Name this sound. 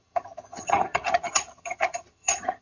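wooden dowels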